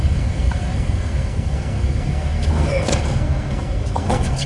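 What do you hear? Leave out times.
Tennis ball struck by rackets in a rally.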